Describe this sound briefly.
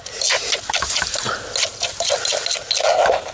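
Metal spoon and pestle working in a clay mortar of pounded wet chili paste.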